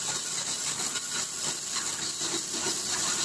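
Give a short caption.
Bench grinder running, its wheel grinding the tip of a thin steel rod to an awl point with a loud high hiss.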